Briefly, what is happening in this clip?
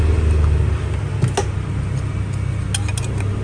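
About eight sharp, separate clicks at irregular intervals, over a steady low rumble.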